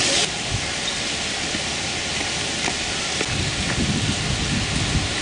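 Outdoor ambience: a steady hiss, with a brief chirp near the start and low wind rumble on the microphone in the second half.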